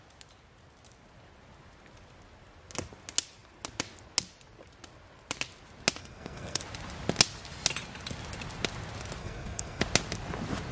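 Small campfire of dry firewood crackling, with irregular sharp pops that grow denser and louder from about halfway in.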